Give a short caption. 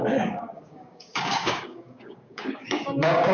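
Voices calling out during a bench press attempt.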